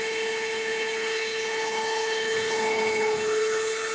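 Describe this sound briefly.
Dremel rotary tool in a drill press stand starting up and running at a steady high whine while a very small bit drills holes through copper-clad circuit board. A few times the pitch sags slightly as the bit cuts into the board.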